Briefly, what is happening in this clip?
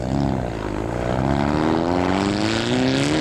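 Mitsubishi Lancer Evolution IX's turbocharged 2.0-litre four-cylinder accelerating hard out of a hairpin at full competition pace.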